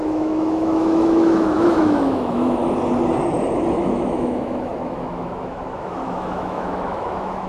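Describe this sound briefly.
A car driving past.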